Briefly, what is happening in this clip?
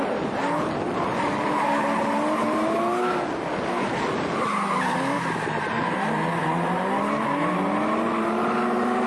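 Car engine revving up and down again and again as the car drifts, with tyres skidding.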